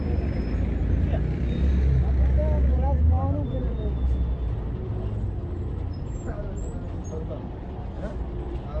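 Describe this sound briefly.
Busy street ambience: motor traffic with people talking around.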